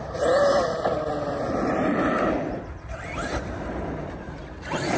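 Arrma Outcast 8S EXB radio-controlled car's brushless electric motor whining as it is driven across asphalt, rising in pitch several times as it is throttled up and easing off in between.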